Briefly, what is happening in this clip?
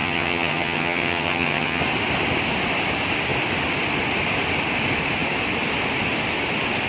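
Waterfall: river water pouring in white rapids over rock ledges, a steady, unbroken rush with a strong hiss.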